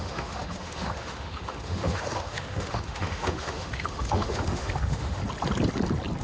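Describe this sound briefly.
Kayak paddle strokes on calm water: uneven splashing and dripping as the blades dip and lift, with water trickling along the hull.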